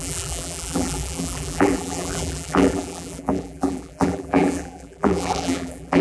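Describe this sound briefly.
Masala sizzling in a nonstick frying pan with the heat just turned off.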